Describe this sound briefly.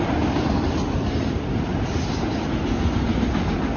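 Freight train of autorack cars rolling steadily past, a continuous rumble of steel wheels on rail, with faint high wheel squeal now and then as the cars take the curve.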